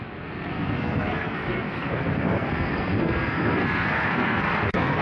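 Gusting windstorm wind blowing over the microphone while cycling, a steady noisy rush that swells and eases, with motor scooter and car traffic on the road underneath.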